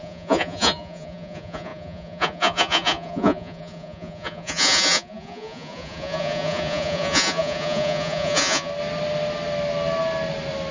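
Sheet-metal drill-bit tray on an old hinge being swung in and out under a steel welding table: scattered metal clicks and knocks, then a loud half-second burst of noise about four and a half seconds in. After that a long wavering tone slowly rises and falls.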